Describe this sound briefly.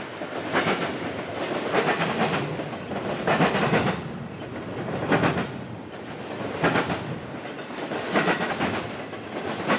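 Double-stack intermodal container train rolling past.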